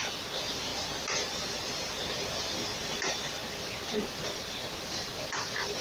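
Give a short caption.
Metal fork clinking against a ceramic plate of food: four sharp clinks at uneven intervals, with a few fainter ones, over near-silent room tone.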